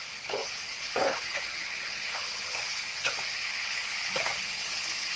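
Baby corn, mushrooms and meat sizzling in hot oil in a frying pan while a spatula stirs and tosses them, with a handful of short scrapes and knocks of the spatula against the pan at irregular moments.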